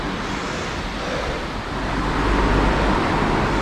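Steady traffic rumble and hiss, swelling louder about two to three seconds in as a vehicle passes over the steel bridge overhead.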